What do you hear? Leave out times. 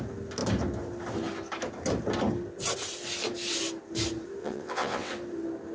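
Irregular clicks, taps and scraping of plastic trim and a thin cable being worked behind the edge of a van's headliner with a plastic trim tool.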